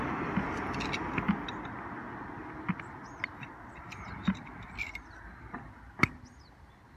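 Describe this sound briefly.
A vehicle passing.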